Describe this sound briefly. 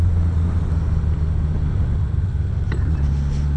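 Motorcycle engine running on the road, a steady low drone with wind rush. Its pitch shifts several times as the speed changes.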